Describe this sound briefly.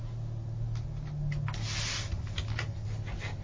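Irregular light clicks and knocks of a computer keyboard and mouse being used, with a couple of brief rustles.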